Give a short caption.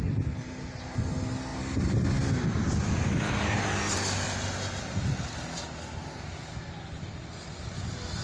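Motor vehicles passing on the road, their engine hum sweeping down in pitch as each goes by.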